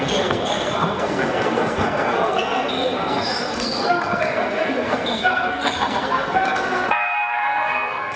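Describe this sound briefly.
Echoing gym noise during a basketball game: sneakers squeaking on the hardwood, a basketball bouncing, and voices from players and spectators.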